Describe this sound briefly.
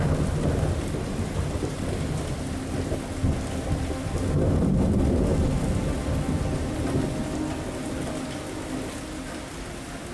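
Thunder rumbling over steady rain.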